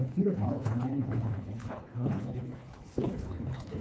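Low, murmured men's voices talking quietly, with a brief sharp click near the end.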